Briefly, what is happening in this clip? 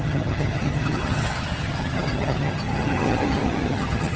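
Vande Bharat Express electric multiple-unit coaches rolling past close by at low speed as the train nears a station. It makes a steady rumble of wheels on rails, with scattered light clicks.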